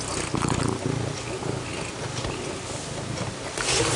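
Young cat purring steadily while being stroked, with a burst of rustling from hand and fur against the microphone near the end.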